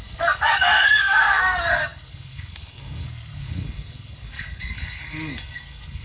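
A rooster crowing once, loud, lasting nearly two seconds from about half a second in, followed a few seconds later by a fainter, shorter call.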